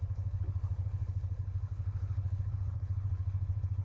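BMW Airhead air-cooled flat-twin (boxer) motorcycle engine idling, a steady low exhaust throb with even, rapid pulses.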